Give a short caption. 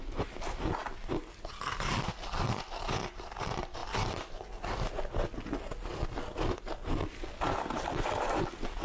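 Refrozen shaved ice being bitten and chewed: a dense, rapid run of crisp crunches, with a few louder bites along the way.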